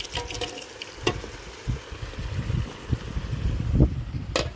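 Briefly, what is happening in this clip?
Food sizzling in a pan while it is stirred, with a metal utensil clicking and scraping against the pan.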